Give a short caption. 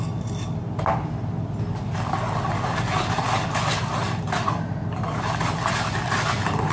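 Wire whisk beating a runny mix of eggs, sugar and melted butter in a mixing bowl.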